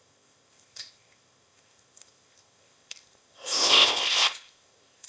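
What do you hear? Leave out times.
Shells of large red shrimp cracked and peeled apart by hand close to the microphone: a run of irregular crackling snaps and crunches.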